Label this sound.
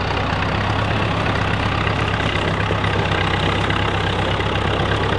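tractor engine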